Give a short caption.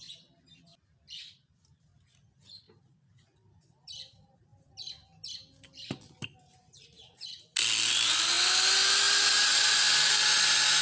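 Small birds chirping.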